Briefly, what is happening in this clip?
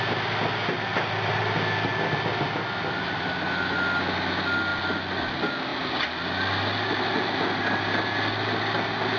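Caterpillar D11N bulldozer with its C27 V12 diesel running steadily under load as it pushes dirt, a faint high whine over the engine note.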